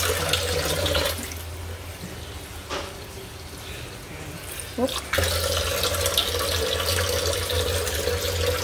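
Kitchen tap running into a stainless-steel sink, a steady rush of water with a constant hum. The flow weakens about one and a half seconds in and comes back strong about five and a half seconds in.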